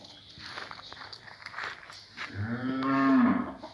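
A cow mooing once: a single long, loud call starting about two and a half seconds in, low at first, then higher, and falling away at the end, after light rustling.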